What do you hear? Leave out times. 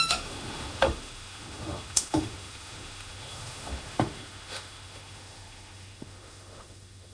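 A wooden spoon stirs and scrapes lamb pieces dry-roasting in a yogurt masala in a hot wok. Under it is a low, steady sizzle.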